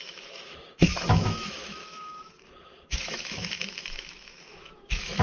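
A worn chainsaw ball bearing spun by hand with a finger flick three times, about two seconds apart. Each spin starts suddenly as a rough, rattling whir and fades out. The noise itself is the sign of bearing failure, bad enough to be heard.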